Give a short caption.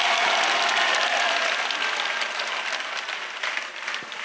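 A congregation applauding.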